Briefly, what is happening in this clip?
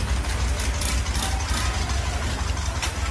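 Boat engine idling, a steady low rumble.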